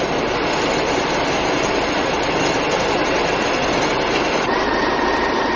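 Steady rushing noise with no distinct events; a faint steady tone joins near the end.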